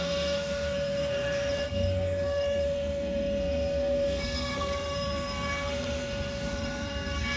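Handheld vacuum cleaner running steadily with a high, even motor whine as its crevice nozzle is drawn over artificial turf.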